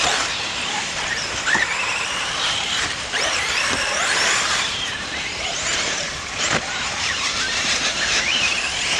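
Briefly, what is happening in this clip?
Electric 1/8-scale RC truggies and buggies (Tekno ET48 2.0 and EB48 2.0) lapping a dirt track: brushless motors whining up and down in pitch with the throttle, with a few sharp knocks along the way.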